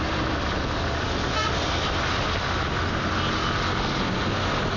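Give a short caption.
Motorcycle riding at speed, with a steady rush of wind and engine noise on the microphone.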